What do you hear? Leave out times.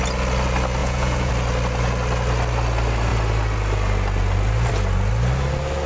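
Heavy diesel engine of earthmoving machinery running steadily.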